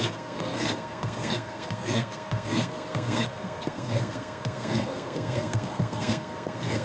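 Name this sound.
knife strop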